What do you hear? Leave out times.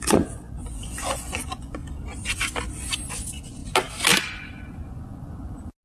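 Unboxing handling: a smartphone, its cardboard box and plastic accessories being picked up and set down, giving scattered taps, clicks and rustles over a low steady hum.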